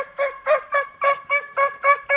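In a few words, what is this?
poultry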